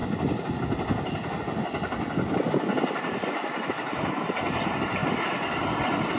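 A distant train passing along the line, a steady rumble of wheels on rails.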